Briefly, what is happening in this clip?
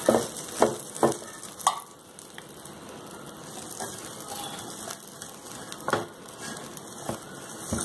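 Melted butter sizzling faintly as a brush spreads it over the hot plates of an electric waffle/sandwich maker, with scattered clicks and taps of the brush and a spoon against the plates and a steel bowl.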